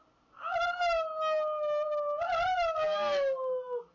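Pug howling along with a person's howl: one long howl that slides slowly down in pitch and stops about four seconds in, with a second, wavering voice joining in around the middle.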